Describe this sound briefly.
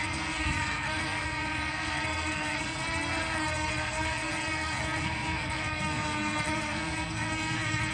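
Yuneec Breeze quadcopter hovering and slowly yawing: its four propellers give a steady multi-tone whine whose pitch wavers slightly.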